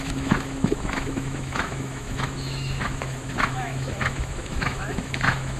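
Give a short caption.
Horse hooves striking the arena's sand footing as horses move past at a trot or canter, in an uneven run of dull beats, over a steady low hum.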